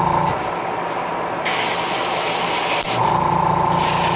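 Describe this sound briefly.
Airbrush spraying paint onto a fishing lure: a hiss of air that comes and goes as the trigger is worked.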